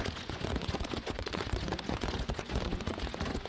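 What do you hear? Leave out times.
Heavy rain pouring down steadily, a dense, even hiss of a summer downpour.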